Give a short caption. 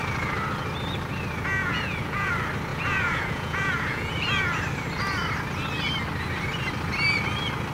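A large flock of birds calling at a feeding ground, many short rising and falling calls overlapping without a break, with a farm tractor's engine running low and steady underneath.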